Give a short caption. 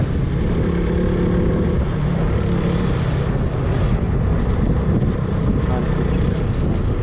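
KTM RC200's single-cylinder engine running steadily under way, with road noise.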